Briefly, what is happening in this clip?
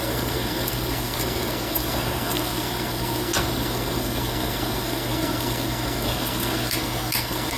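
Fry bake dough frying in hot oil in a pan, a steady sizzle.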